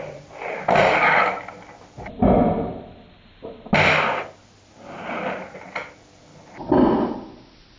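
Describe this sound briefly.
A handboard clacking down onto a kitchen worktop again and again, its deck and hard wheels hitting and rolling briefly.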